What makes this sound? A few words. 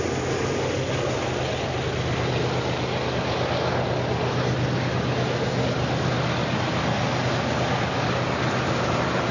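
freight train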